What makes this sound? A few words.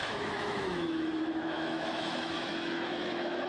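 car engine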